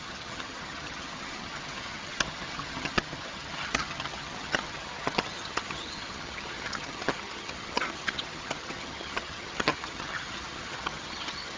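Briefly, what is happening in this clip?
Steady rain falling, with many individual drops striking nearby surfaces as sharp, irregular ticks.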